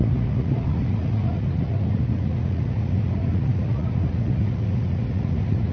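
Offshore supply vessel's diesel engines running under way, a steady low hum.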